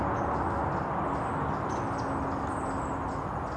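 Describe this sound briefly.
Distant traffic rumble with small birds chirping in quick, high, repeated notes, the whole outdoor ambience fading out slowly.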